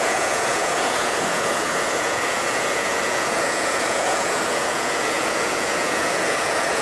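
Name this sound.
hair dryer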